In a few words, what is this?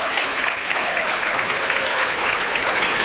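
audience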